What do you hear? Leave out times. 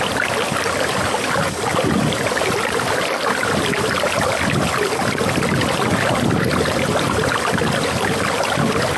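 Water flowing and splashing steadily over a waterfall.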